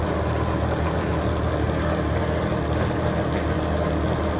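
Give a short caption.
Ferrari Enzo's V12 with a Tubi exhaust starting up.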